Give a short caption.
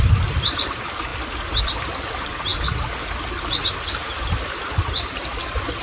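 A small burn running over stones, a steady trickling hiss.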